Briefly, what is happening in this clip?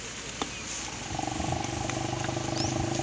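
Asian elephant rumbling.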